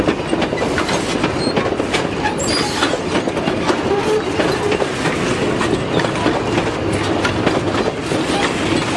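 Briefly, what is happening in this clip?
Narrow-gauge passenger carriages rolling past, their wheels making a steady clatter over the rail joints.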